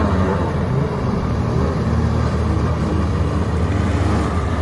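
An 85 hp jet outboard on an aluminium jon boat running at speed across the water, heard from the shore as a steady drone through its open, unmuffled exhaust. The drone is a little fainter after the first second as the boat moves away.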